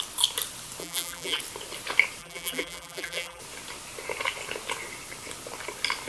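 Close-miked eating of mochi ice cream: quiet chewing with a run of small mouth clicks and smacks.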